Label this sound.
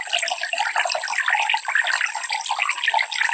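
water spout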